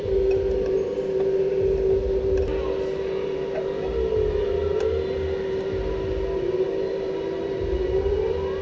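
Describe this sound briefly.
Electric go-kart motors whining.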